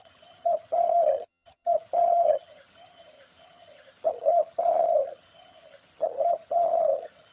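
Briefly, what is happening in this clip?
Spotted dove (tekukur) cooing.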